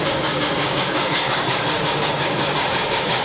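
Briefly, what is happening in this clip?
Rio Grande K-28 2-8-2 steam locomotive working hard, its exhaust beating in a fast, even rhythm.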